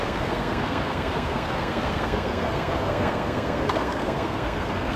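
Fast-flowing rocky mountain stream rushing over stones: a loud, steady, even rush of water.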